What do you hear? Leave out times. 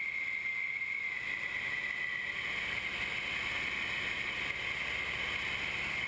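Steady drone of a nine-cylinder radial aircraft engine and its propeller, with wind rush, heard inside a tandem trainer's cockpit.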